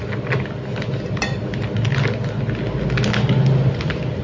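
Rice flour pouring from a plastic bag into a stainless steel bowl, with the bag crinkling in light, scattered crackles and ticks over a faint low hum.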